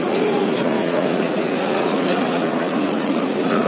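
Dense crowd of many people talking at once, a steady indistinct hubbub of overlapping voices with no single voice standing out.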